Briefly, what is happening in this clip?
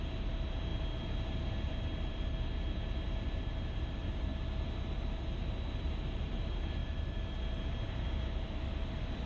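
Helicopter in flight heard from inside the cabin: a steady, loud low rumble of rotor and engine with a constant whine running over it.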